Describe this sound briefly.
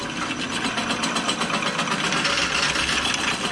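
Drill press running with its bit boring into an aluminum tube.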